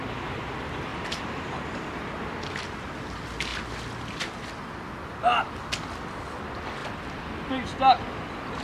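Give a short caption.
Open-air ambience over a waterlogged field.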